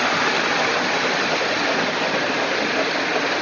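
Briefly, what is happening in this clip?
Model trains running on their track.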